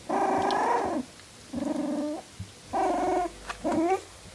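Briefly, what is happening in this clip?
A young kooikerhondje puppy whining in four drawn-out cries.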